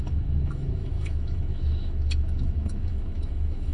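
Low, steady rumble of a taxi on the road, heard from inside the car's cabin, with a few faint clicks.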